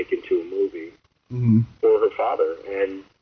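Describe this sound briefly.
Only speech: a man talking in an interview.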